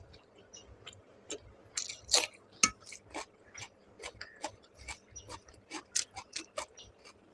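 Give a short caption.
Close-miked chewing and wet mouth clicks of a person eating rice and curry.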